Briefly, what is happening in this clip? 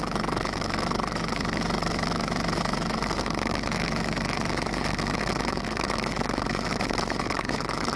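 Motorcycle cruising at a steady speed, engine running evenly under wind and road noise picked up by a camera mounted on the bike.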